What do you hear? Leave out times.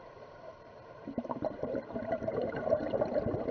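Scuba regulator breathing underwater: exhaled air bubbling out in four long surges, with a brief hiss of inhalation between them.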